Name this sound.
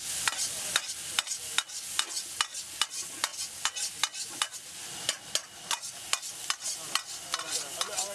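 wok stir-frying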